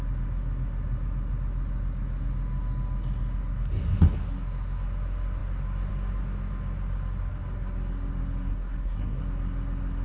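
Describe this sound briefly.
Cat D6H crawler dozer's six-cylinder diesel engine running steadily with a low rumble.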